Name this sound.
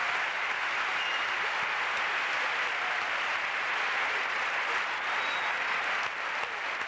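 applause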